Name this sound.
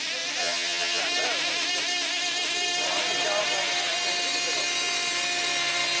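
model engine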